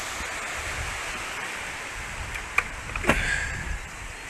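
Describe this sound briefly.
Steady wash of sea water on a rocky shore, with low wind rumble on the microphone.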